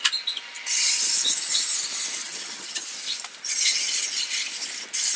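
Garden hose spray nozzle hissing as it jets water onto a plastic water-softener brine tank grate, rinsing off salt sludge. The spray comes in three bursts of a second or two each.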